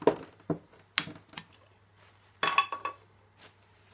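Small glass jars of shellac being handled: a string of sharp clinks and knocks, glass against glass or against a hard surface, with a cluster of ringing clinks about three seconds in.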